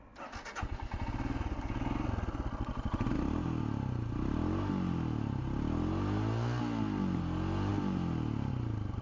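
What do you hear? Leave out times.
Royal Enfield Himalayan Scram 411's single-cylinder engine running at the exhaust silencer, the throttle blipped several times so the revs rise and fall.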